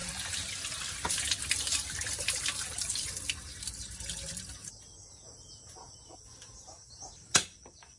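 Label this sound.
water, knife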